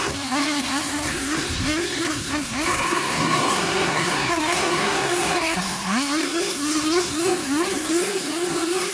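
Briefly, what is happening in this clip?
Small petrol engine of power lawn equipment running, its pitch wavering up and down throughout as the engine speed shifts, with a few short dips.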